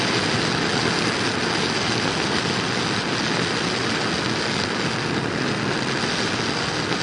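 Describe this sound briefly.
Heavy wind rush and motorcycle engine noise picked up by a helmet-mounted microphone as the bike accelerates to highway speed, around 120 km/h into a strong headwind.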